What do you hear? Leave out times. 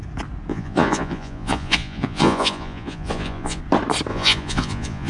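Tennis balls struck by rackets and bouncing on a hard court during a baseline rally.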